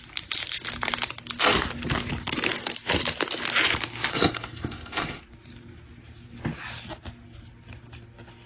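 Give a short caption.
Pokémon trading card booster pack wrappers being torn open and crinkled by hand, in two long stretches with sharp rips.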